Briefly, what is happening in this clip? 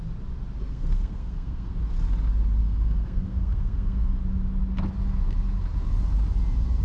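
Inside the cabin of a moving Honda Capa 1.5 automatic: the engine running with tyre and road noise.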